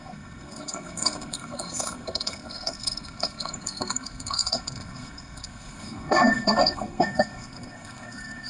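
Metal spoon clinking against the inside of a glass jar, stirring salt into water and vinegar until it dissolves to make a saltwater electrolyte. Light, quick clinks give way to a few louder knocks about six seconds in.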